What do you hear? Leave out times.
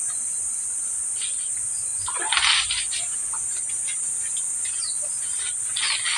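Steady high-pitched drone of insects.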